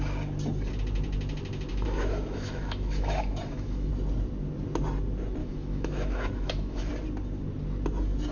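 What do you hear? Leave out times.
Kitchen knife slicing a soft steamed rice cake in a metal pan: light, irregular scrapes and clicks as the blade draws through the cake and touches the pan, over a steady low hum.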